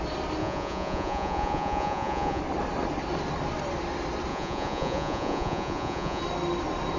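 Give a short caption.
Steady tyre and wind noise inside a car's cabin while driving at highway speed.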